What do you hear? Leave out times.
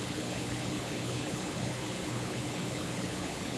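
Steady rushing ventilation noise with a low hum, the room sound of a large indoor badminton hall.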